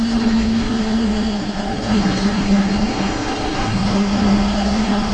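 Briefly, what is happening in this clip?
Onboard sound of a sport motorcycle's engine running at a steady note with heavy wind rush. The engine note eases a little lower in a couple of small steps as the bike slows on the brakes.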